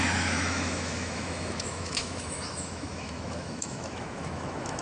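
A car passing close by on the road, its engine and tyre noise loudest at the start and fading away over the next few seconds. Two light clicks come later.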